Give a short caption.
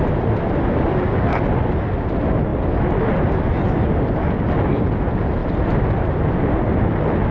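Wind buffeting the microphone: a loud, steady, rumbling rush.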